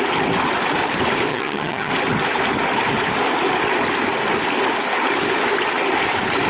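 Fountain water running into a shallow stone basin, a steady even splashing and trickling.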